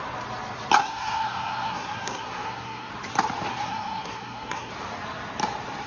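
Pickleball paddles striking the ball in a rally: about four to five sharp pops one to two and a half seconds apart, three of them loud. Each pop is followed by a short echoing ring.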